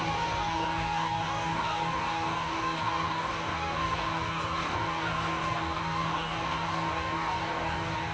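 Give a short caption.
HO-scale freight cars rolling past on model railroad track: a steady rolling noise with a constant low hum and a wavering whine.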